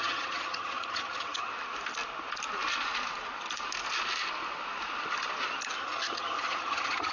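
Irregular sharp metal clicks and clinks of climbing gear: carabiners and lanyards knocking against steel rungs fixed in a tree trunk as a climber descends the rung ladder, over a faint steady hiss.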